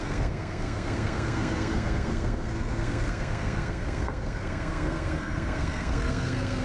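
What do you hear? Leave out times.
Dune buggy engine running while driving, heard from on board, its note rising and falling with the throttle.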